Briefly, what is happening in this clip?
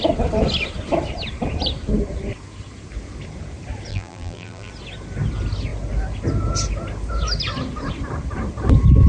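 Farmyard chickens clucking softly, with many small birds chirping in the background.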